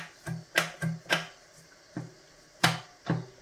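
About nine sharp metallic clicks and knocks at uneven intervals as a hand tool and loose parts are worked on the output shaft of a 904 automatic transmission.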